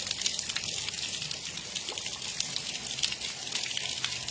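Steady rain falling: an even hiss of drops with many small sharper taps scattered through it.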